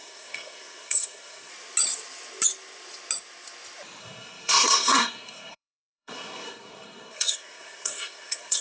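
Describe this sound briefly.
Stainless-steel cookware clinking.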